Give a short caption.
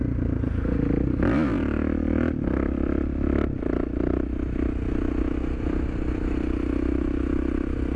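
Supermoto motorcycle engine running under way, heard from the rider's helmet, with wind rushing over the microphone. The engine note shifts in pitch a few times.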